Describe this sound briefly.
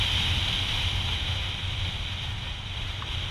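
Motorcycle riding at speed, heard as steady wind rush over the action camera's microphone with the engine's low drone underneath.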